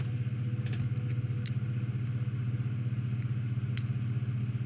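A few light clicks and taps of a small hard-plastic model kit part being handled and pressed with the fingers, over a steady low hum.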